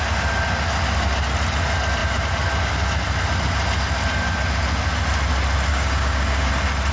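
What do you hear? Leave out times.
Norfolk Southern freight train led by an EMD SD60E diesel locomotive pulling out, with a steady low rumble of engine and rolling wheels on rail.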